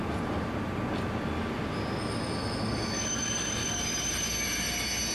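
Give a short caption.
ЭТ2М electric multiple unit rolling slowly past with a steady rumble.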